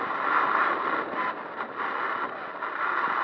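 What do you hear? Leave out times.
HPI WR8 Flux brushless electric 1/8-scale RC rally car driving over paving stones, heard from a camera on the car: drivetrain whine and tyre rumble over the stone joints, rising and falling with the throttle.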